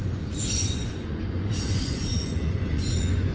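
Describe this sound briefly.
Double-stack intermodal freight cars rolling past: a steady low rumble of steel wheels on rail, broken by repeated high metallic wheel squeals.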